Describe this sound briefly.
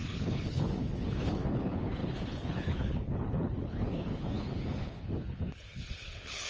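Wind buffeting the microphone, with the faint rising and falling whine of a Traxxas Slash 4x4 RC car's brushless electric motor as it drives over gravel.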